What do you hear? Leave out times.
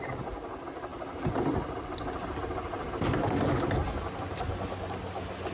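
Alpine coaster cart running down its metal rail, the wheels rumbling along the track with a few sharp clatters.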